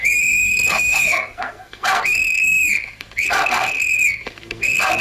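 A shrill whistle blown in four long, steady blasts, about a second each, with dogs barking in the gaps between them.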